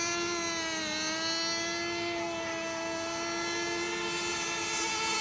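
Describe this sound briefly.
Several radio-controlled racing boat engines running at high revs with a steady high whine.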